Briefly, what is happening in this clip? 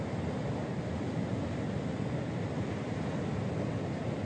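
Muddy floodwater of a river in flash flood rushing and churning past, a steady unbroken noise of rushing water.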